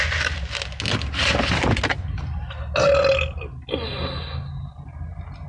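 Rustling and handling noise with a sharp click about one and a half seconds in, then a woman burps about two and a half seconds in after drinking carbonated soda, followed by a shorter, softer burp.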